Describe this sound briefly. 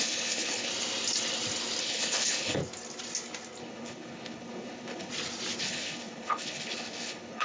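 Kitchen tap running into a sink in stretches, with dishes and pans clattering now and then.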